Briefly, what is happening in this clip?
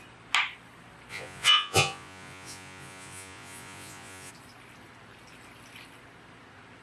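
Cut peach pieces dropped one by one into a glass blender jar, each landing with a knock and a short glassy ring.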